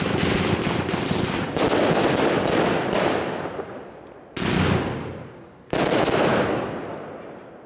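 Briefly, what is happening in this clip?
Category 2 consumer firework cakes firing: rapid volleys of sharp shots and burst bangs, in batches separated by brief lulls.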